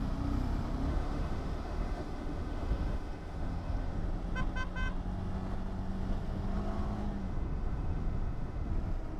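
A KTM 390 Adventure's single-cylinder engine runs steadily under the rider as the bike accelerates on a wet road. About halfway through, a horn gives a quick string of four short beeps.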